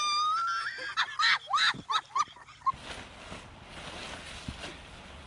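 A high-pitched human scream held steady for just over a second, then a quick run of short, rising-and-falling shrieks. Near the middle it gives way to a quieter, even outdoor hiss.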